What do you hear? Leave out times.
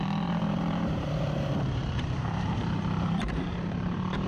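Off-road engine running hard along a dirt track, its note stepping up and down as the rider works the throttle and gears, with wind rush on the microphone.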